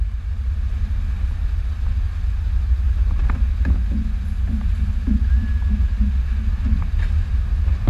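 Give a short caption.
Low rumble of a ship under way.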